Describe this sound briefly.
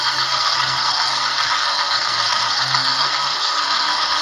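Motorised crane of a Märklin H0 Robel track-maintenance vehicle model running as its arm lifts: a steady mechanical noise with an uneven low pulsing underneath.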